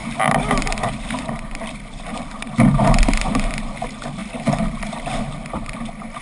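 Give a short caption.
Water rushing and splashing against the hull and outrigger float of a six-person outrigger canoe as it is paddled through chop.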